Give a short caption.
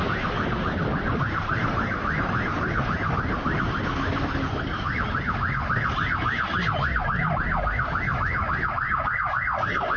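Police motorcycle siren on a fast, rapidly repeating warble, over the steady rumble of the motorcycle's engine.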